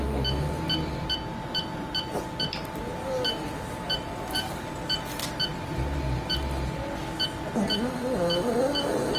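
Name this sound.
patient monitor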